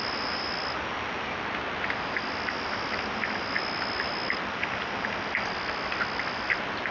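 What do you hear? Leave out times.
Insects calling in short high trills that repeat over a steady hiss.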